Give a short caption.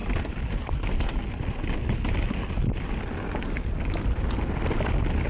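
Specialized Turbo Levo e-mountain bike rolling down a rocky, leaf-strewn trail: tyres crunching over stones and dry leaves, with frequent clatters and knocks from the bike over the bumps.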